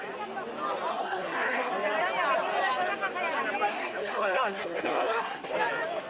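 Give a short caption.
Crowd chatter.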